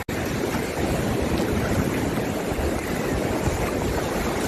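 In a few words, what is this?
ocean waves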